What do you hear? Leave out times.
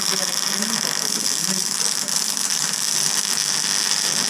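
Electric arc welding on steel.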